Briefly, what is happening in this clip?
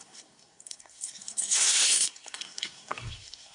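Velcro strap being handled and pulled apart.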